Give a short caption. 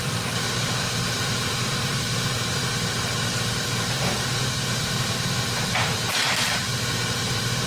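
Short plastic clacks of a large toy low-loader truck's trailer ramps being handled.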